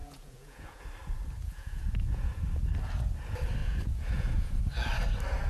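Wind rumbling on the microphone outdoors, with hard breathing and a few muffled words near the end.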